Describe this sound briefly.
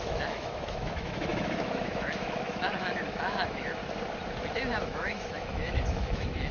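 Small engine of a golf-cart-style utility vehicle running steadily as it creeps over gravel.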